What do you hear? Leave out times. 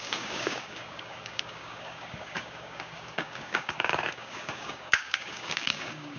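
A cardboard box and the black wrapping over it being handled and pulled about: irregular rustling and scraping, with sharper knocks and crinkles now and then.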